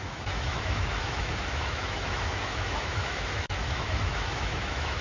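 Steady heavy rain pouring down, an even hiss with a low rumble beneath it; the sound cuts out for an instant about two thirds of the way through.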